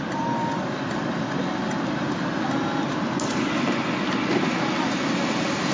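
Hail and heavy rain drumming on a car's roof and windows, heard from inside the cabin as a steady, dense clatter, with one sharp knock of a stone hitting the car about three seconds in.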